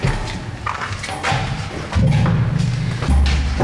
Dubrovnik, July 1992, climbing up the city bell tower - towards the end of war
Tonci Krasovac(73)leading us towards the top of the city bell tower and showing damages made by frequent shelling; by family tradition responsible for bells and the town clock, both wound up manually, he did it every day during the siege notwhistanding danger, his angina pectoris, one lost kidney and destroyed home. His bells and the local radio were the only sounds to be heard in the town without electricity -besides the sounds of bombardment. Kept spirits high.